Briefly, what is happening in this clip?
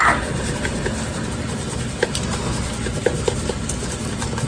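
Light clicks and taps from a seasoning shaker and a paper plate being handled while seasoning is sprinkled over raw chicken breasts.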